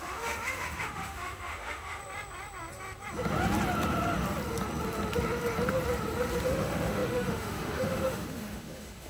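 Electric motor and gearbox of a scale RC crawler truck whining as it crawls over mud and stones, the pitch wavering up and down with the throttle. It gets louder about three seconds in.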